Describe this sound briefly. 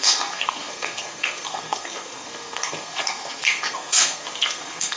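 Close-miked wet mouth sounds of eating slimy ogbono-okra soup by hand.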